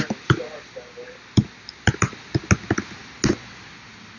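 Computer keyboard typing: about a dozen quick, irregular key clicks, ending with one louder click about three and a half seconds in.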